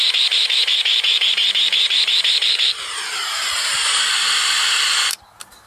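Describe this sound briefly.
Homemade metal detector made from a satellite LNB and a portable AM/FM cassette radio.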